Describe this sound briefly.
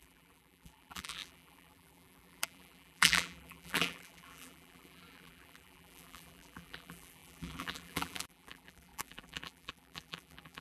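A thin pick poking and scraping in a hole in an old hammer drill's rusted housing.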